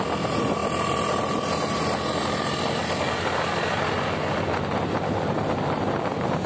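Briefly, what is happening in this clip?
Steady engine and road noise of a motor vehicle travelling along a town road.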